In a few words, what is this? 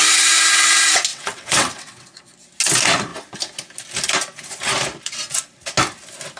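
power drill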